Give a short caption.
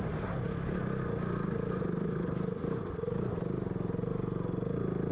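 KTM RC200's single-cylinder engine running under way, its pitch rising and falling with the throttle.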